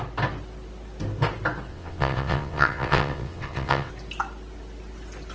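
Kitchen items being handled on a counter: a quick run of light knocks and clatters over a faint steady hum, stopping about four seconds in.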